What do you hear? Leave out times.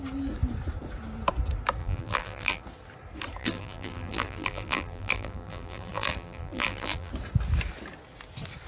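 Screwdriver shafts clicking and tapping against the plastic housing of a semi-automatic nylon-cord trimmer head as it is pried apart: irregular sharp clicks and knocks.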